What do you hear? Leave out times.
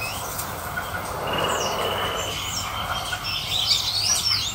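Small birds chirping and calling in many short, overlapping high notes, faint.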